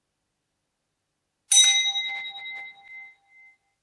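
A small bell struck once with a bright ding, about two seconds in, ringing with several clear high tones that die away unevenly over a second and a half.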